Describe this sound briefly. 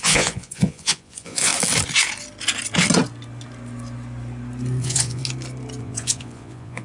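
Kitchen prep sounds in a string of separate scrapes and taps: batter ladled into a frying pan, a knife spreading butter over a stack of thin pancakes, and a knife chopping onion on a wooden board.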